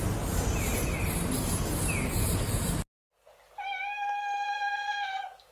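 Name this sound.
street traffic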